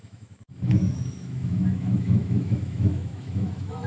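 A low engine rumble of a motor vehicle running nearby, cutting in suddenly about a second in.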